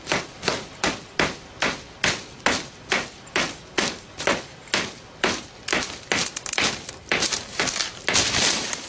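A hand-held flaked stone tool chopping a thin sapling with repeated sharp blows, about two a second, splintering the wood. Near the end the blows come faster and run together, then stop abruptly.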